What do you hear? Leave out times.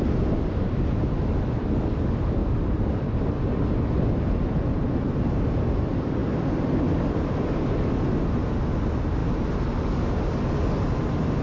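A car driving steadily along a winding road, heard as an unbroken rumble of tyre and road noise mixed with wind on the camera's microphone.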